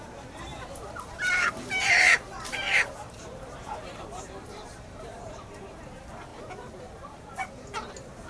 Trabalho Realizado para a disciplina de Sonorização I- Marina Mapurunga- UFRB
Liz Riscado